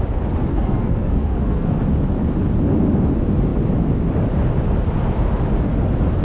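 Wind rushing over the microphone of a camera on a paraglider in flight: a steady low rumble that swells a little midway.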